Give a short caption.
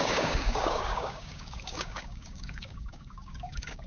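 Sea water splashing and trickling against a small boat's hull, rising and falling in uneven swells, with gusts of wind rumbling on the microphone.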